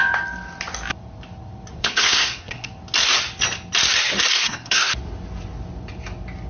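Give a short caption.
Hand-tool work on a hoisted engine.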